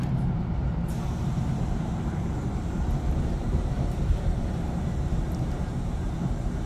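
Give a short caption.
Class 156 Sprinter diesel multiple unit heard from inside the passenger saloon while running.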